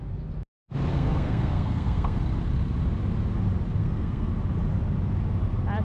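Busy city street traffic, loud and steady: tuk-tuks, cars and motorbikes running and passing. The sound cuts out abruptly for a split second just under half a second in, then comes back louder.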